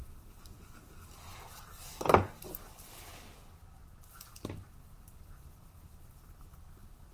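Hand tools being handled and set down on a work table: a sharp knock about two seconds in, a softer knock about two seconds later, and a few light taps and handling noises between.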